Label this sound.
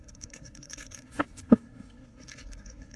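machine hum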